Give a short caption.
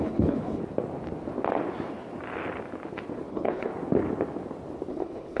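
Fireworks going off around the neighbourhood: a string of sharp bangs and pops at uneven intervals, some loud and some fainter, with crackling hiss from bursting shells between them.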